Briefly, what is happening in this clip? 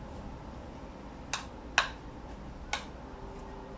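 Light clicks and taps of small hard objects being handled on a painting table.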